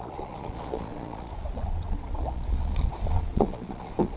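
Choppy water lapping and slapping against the hull of a fibreglass bass boat, with two short knocks on the boat about three and a half seconds in.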